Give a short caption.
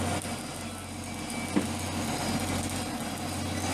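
Arc (stick) welding on a steel pipe flange: a steady crackling arc over the constant hum of a running engine.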